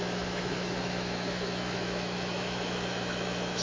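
Aquarium air pump running with a steady low hum.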